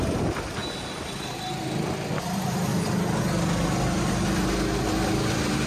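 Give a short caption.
Go-kart's small engine running as the kart drives around the track.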